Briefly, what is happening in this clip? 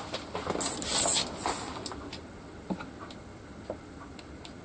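Steel tape measure being drawn out and handled over a cutting mat.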